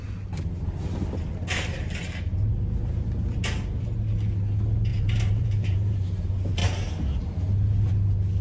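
Pickup truck engine running low and steady while reversing with a trailer, heard from inside the cab, swelling slightly twice. A few sharp clicks or knocks sound over it.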